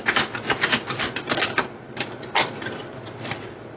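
A deck of tarot cards being shuffled by hand: a quick run of card-on-card clicks, about six a second, that stops about two seconds in, followed by a few single taps.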